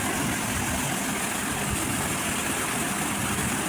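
Steady, even mechanical whir of a running motor, unchanging throughout.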